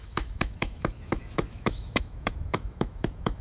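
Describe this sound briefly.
Small carving axe chopping a cherry wood spoon blank on a chopping block.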